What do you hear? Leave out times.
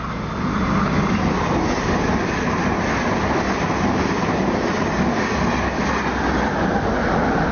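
An Irish Rail 201 class diesel-electric locomotive and its Mark 4 intercity train passing at speed.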